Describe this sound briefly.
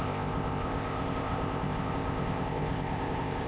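City bus engine running with a steady drone over road noise, heard from inside the cabin while the bus is under way.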